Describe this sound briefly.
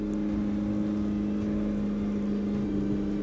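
Electric drive motor and gearbox of a 1/8-scale Double Eagle Land Rover Defender RC truck whining steadily as it drives.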